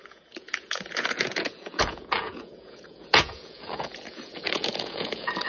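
Rustling and crinkling of food packaging being handled, with scattered small clicks and two sharper knocks about one and a half and three seconds in.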